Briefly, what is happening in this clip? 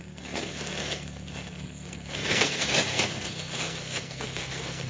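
Thin clear plastic bag crinkling in several short bursts as it is handled and opened.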